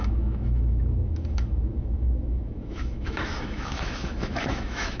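Paper instruction manual being handled and shifted in the hands, with soft paper rustling and a few sharp paper flicks in the second half.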